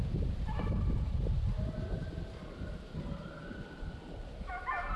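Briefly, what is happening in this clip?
Wind buffeting the microphone in gusts.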